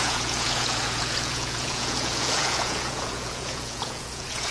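Small waves of a calm sea lapping and trickling over a rocky, pebbly shoreline, a steady watery wash with a few faint ticks.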